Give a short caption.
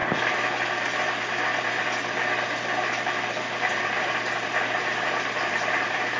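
Steady bubbling, rushing water of a reef aquarium's circulation.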